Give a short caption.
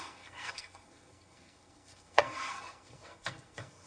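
A spatula scraping and turning chunks of seasoned ground turkey in a skillet in short strokes.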